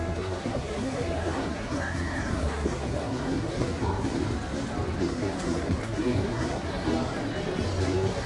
Ibagué, Ibagué, Tolima, Colombia - Ibagué deriva sonora01
Ejercicio de deriva sonora por el centro de Ibagué.
Punto de partida: Hotel Ambalá
Soundwalk excercise throughout Ibagué's dowtown.
Equipment:
Zoom h2n stereo mics Primo 172.
Technique: XY